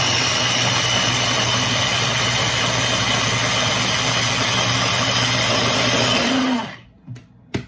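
Small Ninja blender running at full speed, chopping frozen blueberries into purée, a loud steady whir that winds down and stops about six and a half seconds in. A sharp click follows about a second later as the container is handled.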